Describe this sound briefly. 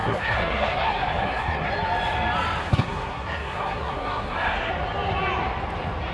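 Indistinct shouts and calls from youth soccer players and spectators, echoing under an inflated sports dome over a steady low rumble.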